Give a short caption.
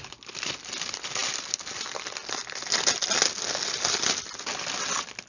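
Clear plastic wrapping crinkling loudly as rolled diamond-painting canvases are pulled out of it by hand.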